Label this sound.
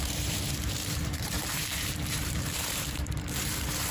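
plastic bag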